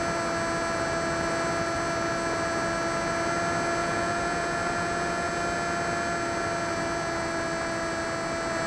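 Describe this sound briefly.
Electric motor and propeller of a radio-controlled Drifter ultralight model plane running steadily in flight, heard through the onboard camera as a constant whine over wind hiss.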